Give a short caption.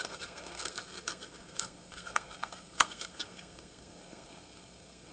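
Hands handling and adjusting paper craft pieces: scattered light rustles and small clicks.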